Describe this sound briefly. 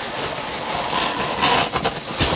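A cardboard box being slid out of a tight-fitting cardboard shipping carton.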